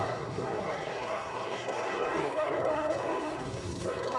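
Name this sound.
train horn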